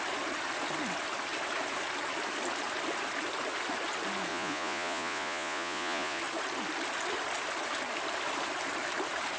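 River water flowing steadily past, an even, unbroken noise of current.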